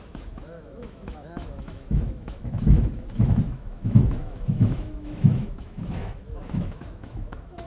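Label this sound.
thuds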